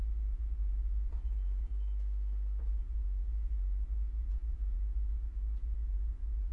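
A steady low hum with fainter steady tones above it, and two faint clicks about one and a half and two and a half seconds in.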